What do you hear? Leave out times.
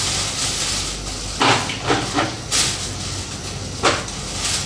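Kitchen handling noises at a sink.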